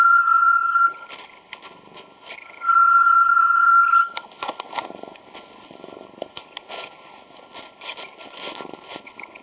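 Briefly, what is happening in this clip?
A person whistles two long, steady notes at one pitch while a black cat purrs close to the microphone.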